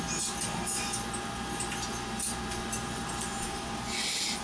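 Small nitro engine parts handled on a workbench: a few faint light clicks, and about four seconds in a brief scrape as a part is picked up, over a steady background hum.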